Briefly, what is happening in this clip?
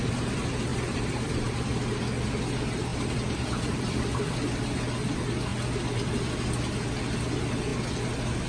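Aquarium aeration running steadily: air bubbling up through the tank water from an air line, over a constant low hum.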